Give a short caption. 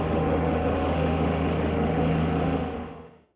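Air-ambulance helicopter in flight.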